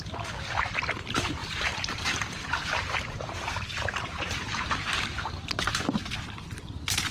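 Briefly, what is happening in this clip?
Footsteps wading through shallow water and soft mud, with irregular sloshing and splashing and scattered sharp clicks.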